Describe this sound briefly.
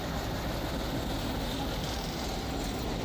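ChME3 shunting diesel locomotive passing close at low speed, its six-cylinder diesel engine running steadily under the rumble and clatter of the wheels on the rails as it hauls passenger coaches.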